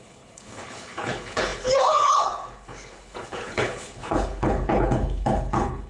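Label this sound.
laughter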